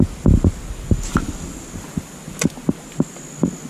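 Dull knocks and thumps on a fishing kayak's plastic hull, about a dozen, irregularly spaced.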